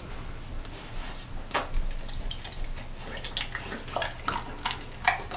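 Scattered light clicks and scrapes of a metal fork on a dinner plate as pieces of steak are picked up, mixed with a dog's mouth clacking as it takes the meat off the fork.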